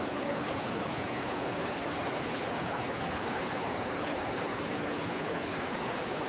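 Steady, loud rushing of flash-flood water. Faint voices sound under it.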